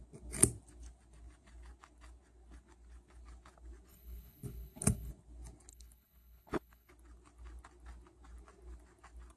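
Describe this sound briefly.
Guinea pig biting into and chewing a raw carrot.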